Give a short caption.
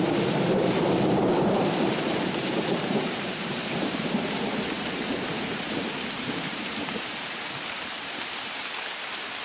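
Heavy summer rain falling steadily.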